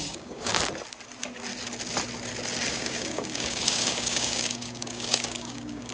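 Rustling and crinkling of paper fabric swatch cards and a plastic shopping bag being handled, over a steady low hum that starts about half a second in.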